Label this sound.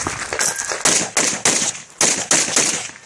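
gunshot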